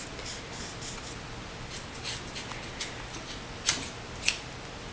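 Scissors snipping through a soft rope: a run of faint snips, then two sharper snips about half a second apart near the end.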